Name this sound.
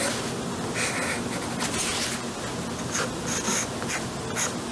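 pencil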